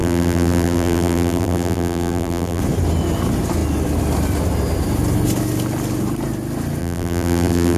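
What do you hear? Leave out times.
Can-Am off-road vehicle's engine running while riding, its pitch repeatedly rising and falling as the throttle is opened and eased off.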